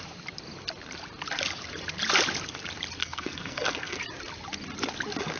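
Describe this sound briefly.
Water splashing and trickling in irregular bursts.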